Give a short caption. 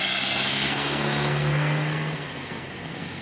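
A car driving past on a wet road.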